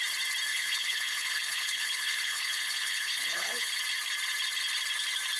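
Drill driving a flatbed truck strap winch through a shaft adapter, spinning the winch drum to wind it up. The drill motor makes a steady, high whine, with mechanical rattle from the turning winch.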